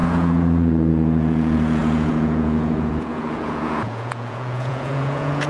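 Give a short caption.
A stream of cars driving past, one after another.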